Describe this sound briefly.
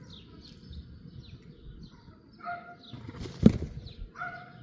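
Small garden birds chirping over and over in short high notes, with a lower call repeating several times.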